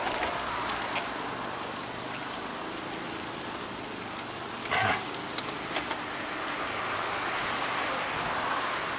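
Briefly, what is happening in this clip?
Steady crackling hiss of wheels rolling on asphalt from inline skates and bicycles.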